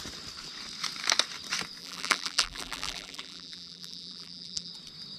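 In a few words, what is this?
dry leaves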